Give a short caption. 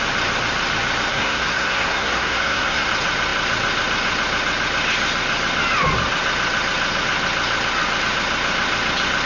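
Toyota Fortuner engine idling steadily, with one brief thump late on.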